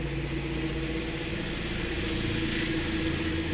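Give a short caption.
A motor running with a steady hum.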